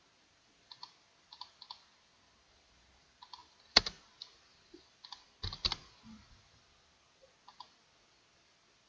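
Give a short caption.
Irregular clicking of a computer mouse and keyboard, with a few much louder, sharper clicks among the quieter ones.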